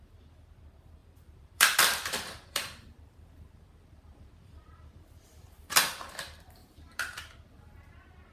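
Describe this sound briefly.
Hard plastic toy clatter from a Hot Wheels Monster Trucks stunt-tire playset: about a dozen sharp clacks and snaps, several in quick clusters, as the spring launcher is worked and the toy monster truck strikes the plastic track and tire. A faint steady low hum runs underneath.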